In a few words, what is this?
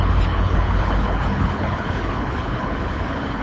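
traffic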